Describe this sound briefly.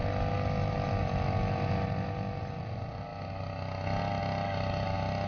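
Small petrol brush cutter engine on a homemade wheeled cultivator, running steadily under power as it drives the tilling head through the soil.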